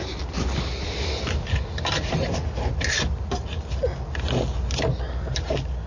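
Irregular clicks and light metallic taps of hand work on a car's trunk lift support fittings, over a steady low hum.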